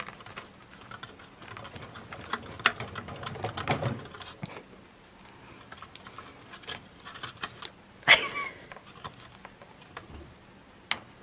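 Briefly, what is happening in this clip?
Chinchillas moving about in a wire cage: bursts of scratching and rustling with quick runs of sharp clicks.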